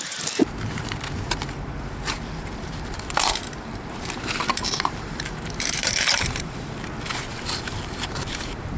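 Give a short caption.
Sheet metal and hand tools: snips and pliers cutting and bending a stainless louvered vent cap, with metal pieces and tools set down on concrete. Scattered sharp metallic clicks and jingles, irregularly spaced with pauses between.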